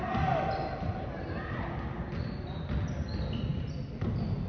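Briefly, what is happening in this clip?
A basketball dribbled on a hardwood gym floor, with sneakers squeaking as players run, under shouting voices that echo in a large gym.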